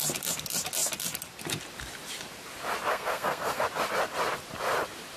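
A cloth scrubbing a carpet, wiping up a soiled spot so no smell remains. It opens with a quick run of sharp, scratchy strokes, and from about the middle there is a steady back-and-forth rubbing of about four strokes a second for a couple of seconds.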